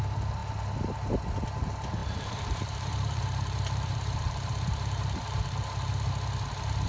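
Nissan 350Z's V6 engine idling steadily with an even low hum, its pitch holding level throughout.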